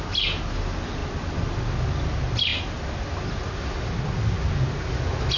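Sparrow giving three single short chirps, each sliding slightly downward, a couple of seconds apart.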